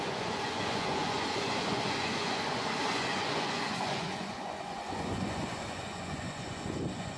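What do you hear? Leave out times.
LHB passenger coaches of an express train passing at full speed, a steady loud rush of wheels on rail with occasional clicks.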